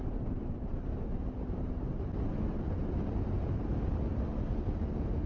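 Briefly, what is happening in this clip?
Heavy wind buffeting on the microphone of a motorcycle at Autobahn speed.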